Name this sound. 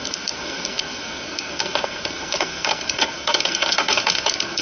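car parts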